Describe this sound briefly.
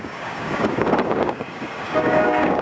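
Rumble of a freight train rolling by, with wind on the microphone.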